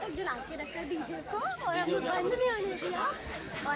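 Speech: a woman talking, with chatter from other voices.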